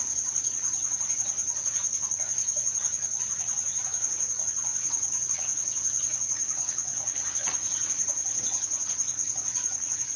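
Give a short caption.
A steady high-pitched whine, unbroken throughout, over a low, even electrical hum.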